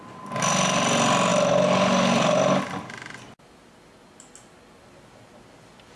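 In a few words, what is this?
motor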